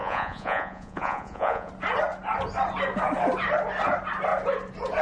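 Puppies barking and yapping over and over, about two to three short yaps a second, with a steady low hum underneath.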